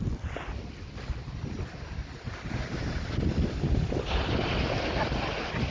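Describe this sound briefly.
Wind buffeting the microphone, with small waves washing on the shore.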